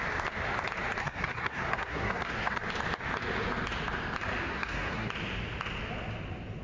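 Spectators and team-mates applauding just after a point is won in a table tennis match, a dense patter of claps that fades out about six and a half seconds in.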